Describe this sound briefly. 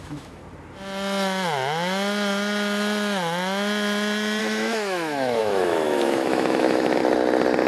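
Small two-stroke chainsaw cutting through maple wood at full throttle, its pitch sagging under load in the cut and dropping back toward idle several times between cuts.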